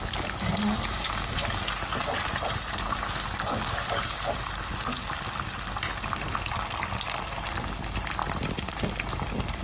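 Eggs frying in hot oil with browned garlic in a nonstick wok, sizzling with a steady hiss and many small crackles. A wooden spatula scrapes and pushes through them as they are broken up.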